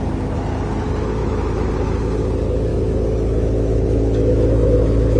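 Tractor-driven wheat thresher running steadily while threshing, a continuous machine hum of engine and thresher.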